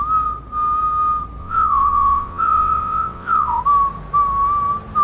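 A man whistling a slow tune through pursed lips: one clear, slightly wavering note line held in short phrases with brief breaks between them.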